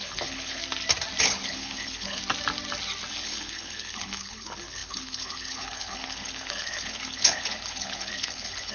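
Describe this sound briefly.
Steak sizzling steadily in hot oil and melted butter in a frying pan while it is basted, with a metal spoon clicking and scraping against the pan at irregular moments as the fat is spooned over the meat.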